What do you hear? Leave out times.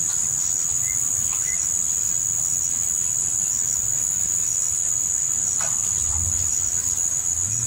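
Steady high-pitched insect drone.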